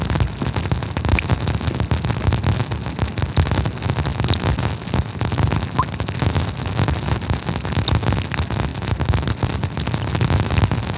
Walking Holme Drips
Drips landing in the river ofrom a pipe stickjing out the wall